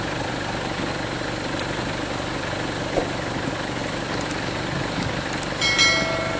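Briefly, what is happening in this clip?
Vehicle engine idling steadily, with two short horn toots.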